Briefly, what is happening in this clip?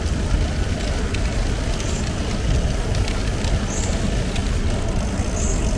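Steady low rumble of wind on the microphone and tyre noise from a bicycle riding along a paved path.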